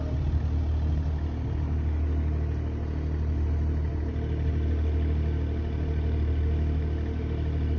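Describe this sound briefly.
A machine running with a steady low hum.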